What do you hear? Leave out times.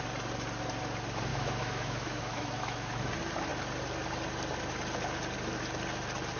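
Small engine of a tracked Amphicat amphibious ATV running steadily under load as it churns through shallow muddy water, with a constant rush and splash of water from the tracks.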